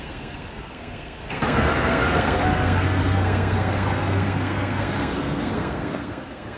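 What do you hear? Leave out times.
A large engine running close by, with a low hum.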